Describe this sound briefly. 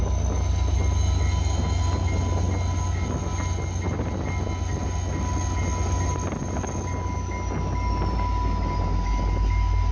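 VIA Rail diesel locomotive and passenger coaches rolling slowly past, engine running.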